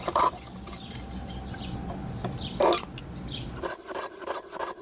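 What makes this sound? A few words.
metal filing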